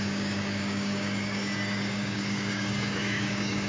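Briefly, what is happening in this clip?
Samsung Ecobubble 8 kg front-load washing machine on its spin cycle, the drum motor running with a steady hum and whine.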